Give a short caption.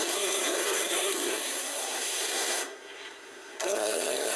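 Skew chisel cutting into wood spinning on a lathe, a rasping shaving sound. A quick run of short cuts comes first.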